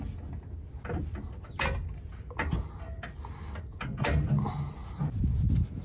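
Hand-handling of steel suspension parts on a Jeep's front axle: a lower control arm worked into its axle bracket, with small clicks and two sharp metal knocks, about two seconds in and again about four seconds in.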